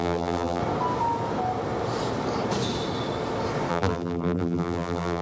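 Large steel mixing kettle with a motor-driven stirrer running in a confectionery factory: a steady mechanical rumble, with a few sharp knocks.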